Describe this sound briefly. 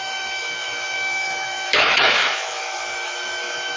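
A Toyota pickup truck shifting on a two-post lift as it tips forward off balance.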